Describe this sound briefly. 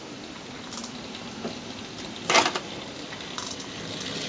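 N scale model diesel locomotive running on the layout's track.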